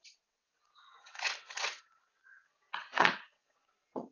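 Cellophane tape being pulled off its roll and stuck down, in a few short ripping bursts, the loudest about three seconds in.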